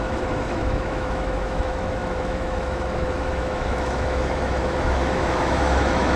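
Steady low wind rumble on the microphone and road noise from riding a bicycle, with motor traffic in the background and a faint steady whine.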